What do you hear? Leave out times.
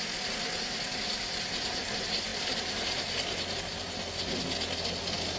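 Steady background hiss that slowly grows louder.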